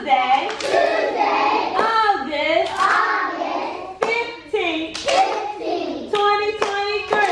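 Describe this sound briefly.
A woman's voice and a group of young children's voices trading chanted phrases with hand claps, in a call-and-response copying game: the children repeat the teacher's words and claps.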